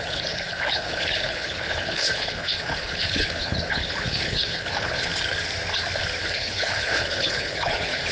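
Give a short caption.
Outdoor ambience: a steady high hiss with many small scattered ticks and scrapes, over a faint low hum.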